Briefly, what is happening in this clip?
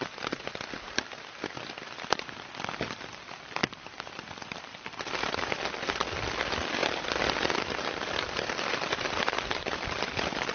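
Heavy rain pattering on a DD Superlight tarp, a dense crackle of many small drop hits.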